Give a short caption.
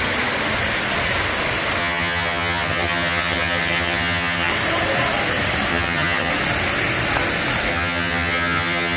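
Steady rush of water spilling down a stone cascade water feature into a swimming pool.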